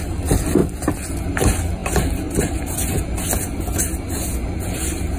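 Spoon stirring thick melted chocolate with almonds and coconut in a bowl: soft scraping with irregular knocks of the spoon against the bowl, the sharpest about half a second in.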